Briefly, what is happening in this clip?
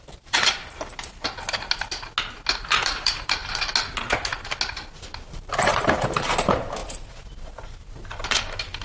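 Steel bolts clinking and rattling as they are handled and dropped into the bolt holes around a transmission case flange, in irregular bursts of small metallic clicks.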